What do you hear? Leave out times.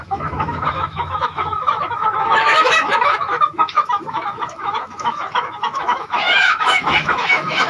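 A large flock of Sonali chickens clucking and chattering continuously.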